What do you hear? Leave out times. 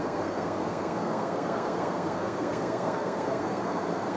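Fiber laser marking machine with a rotary attachment running steadily while it marks a glass bottle: a loud, even whirring noise with a faint low hum.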